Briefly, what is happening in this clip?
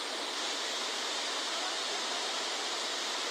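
Steady rushing of a waterfall, several streams pouring over a low rock ledge into a pool.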